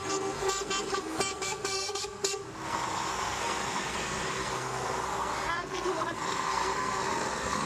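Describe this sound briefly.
Lorries in a passing convoy sounding their truck horns.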